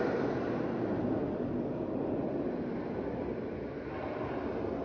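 Steel launched roller coaster train running along its track, a steady rumbling roar that dips slightly partway through and swells again near the end.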